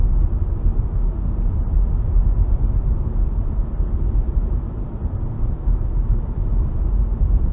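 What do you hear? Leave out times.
A car's tyre and engine noise heard from inside the cabin while driving at steady road speed: a continuous low rumble.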